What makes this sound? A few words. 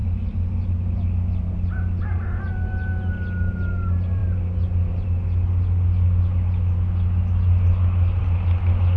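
rooster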